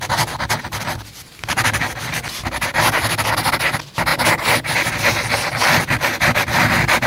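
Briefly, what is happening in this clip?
Mechanical pencil lead scratching on paper as it sketches circles and straight guidelines, in runs of strokes broken by short pauses.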